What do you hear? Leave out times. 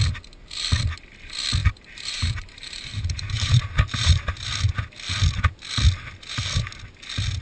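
Wind buffeting a helmet-mounted action camera's microphone in uneven gusts, over a quick, irregular run of knocks and rustles from the climber moving and handling gear.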